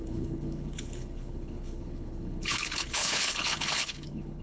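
Crackling, crunching noise of a large crusty flatbread being torn and handled, loudest for about a second around the middle, with a few small clicks early on. Underneath runs a low steady hum.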